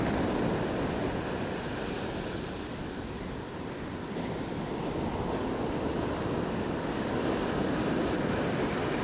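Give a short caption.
Ocean surf breaking and washing up a sandy beach, with wind buffeting the microphone.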